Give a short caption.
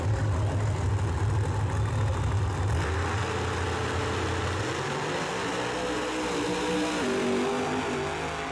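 Drag-racing engines, one of them the nitrous-assisted Ford Probe, idling loudly on the starting line with a steady low rumble.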